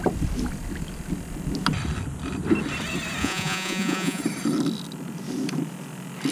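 Wind rumbling on the microphone and water lapping around a kayak, with a few light knocks from handling gear early on; the low wind rumble drops away about halfway through.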